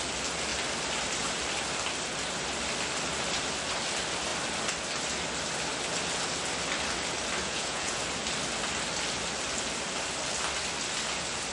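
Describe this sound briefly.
Steady rain falling on roofs and ground, with a stream of runoff pouring off a roof edge.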